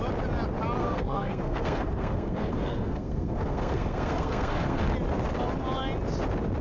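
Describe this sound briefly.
Strong wind gusting up to about 50 mph, buffeting the phone's microphone as a loud, steady low rumble.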